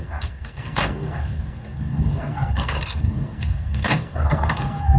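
Fabric being handled and shifted on a stopped Juki sewing machine's table, with rustling and two sharp clicks, about one and four seconds in, over a low steady hum.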